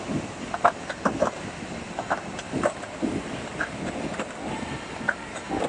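JD-260 cellophane overwrapping machine running: a steady mechanical noise with sharp clicks and clacks at uneven spacing, roughly every half second to second.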